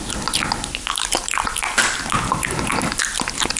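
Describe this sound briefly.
Close-miked wet tongue and mouth sounds: dense, irregular clicks and smacks.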